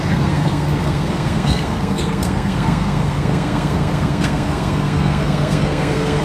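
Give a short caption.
MTR Q-train electric metro train running, heard on board: a steady low hum from the traction equipment over an even rail and running rumble, with a few faint clicks and squeaks.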